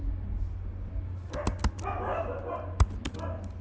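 Scattered keystrokes on a computer keyboard: about half a dozen sharp clicks in the second half, over a steady low electrical hum.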